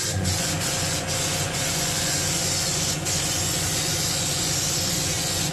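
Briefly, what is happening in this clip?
Air-fed underbody spray gun spraying bed liner from a can in a steady loud hiss, the hiss breaking off briefly now and then as the trigger is let go, over a steady low hum.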